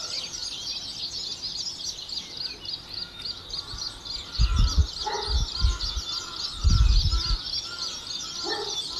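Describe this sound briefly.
Steady, fast high-pitched chirping of outdoor wildlife, faint throughout.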